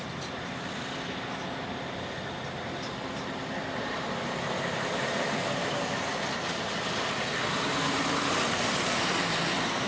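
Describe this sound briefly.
Diesel semi trucks driving slowly past, their engines running steadily.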